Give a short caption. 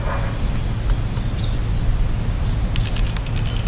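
A cat crunching dry kibble, heard as two bursts of rapid sharp clicks.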